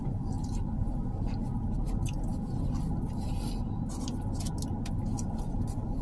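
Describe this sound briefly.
Steady low hum of a car interior, with many small scattered crinkles and clicks from a paper napkin and sandwich wrapper being handled.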